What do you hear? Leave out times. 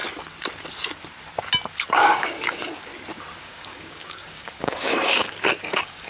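Close-miked eating of rice soup and aged kimchi: steady chewing and wet mouth noises, with several louder short bursts of biting and slurping spread through.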